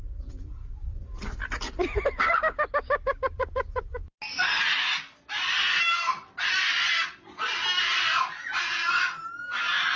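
A small dog makes a fast run of short, high yips, then a Boston terrier screams and squeals in rough, pig-like cries, each nearly a second long, about one a second, distressed at its owner going out without it.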